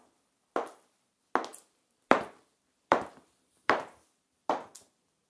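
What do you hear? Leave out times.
Metal-tipped stiletto high heels walking on a tiled floor.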